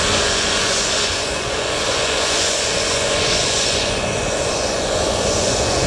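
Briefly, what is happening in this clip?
Boeing 737 MAX 8 jet with CFM LEAP-1B turbofans taxiing: a steady jet engine whine with a hiss and a few held tones.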